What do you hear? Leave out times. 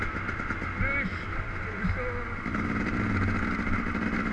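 Yamaha YZ250 two-stroke dirt bike engine running while under way, heard through heavy wind noise on the camera microphone.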